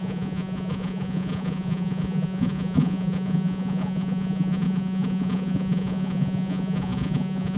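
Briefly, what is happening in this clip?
Steady low electrical hum from the CRT television's sound during a silent stretch of the VHS tape, growing slightly louder over time.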